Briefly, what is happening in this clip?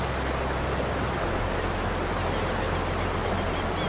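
A steady, even rushing noise.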